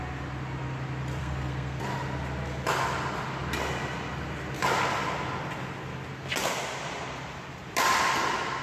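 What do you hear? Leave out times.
Badminton rally.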